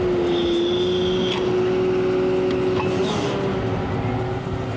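Sennebogen 825e material handler's diesel engine and hydraulics running steadily with a steady whine while the machine is worked from the joysticks, with a few light knocks.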